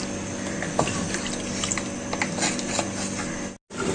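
Wooden spoon stirring a thick meat-and-potato curry in an aluminium pressure cooker: soft wet squelches and small knocks over a steady low hum, broken by a moment of silence near the end.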